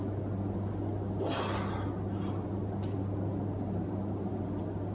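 A lifter's sharp, forceful breath about one and a half seconds in, during a heavy barbell back squat, over a low steady hum.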